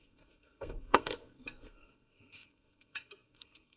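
Metal hand tools clinking and knocking against engine-bay parts: scattered sharp clinks, the loudest about a second in and a cluster near the end.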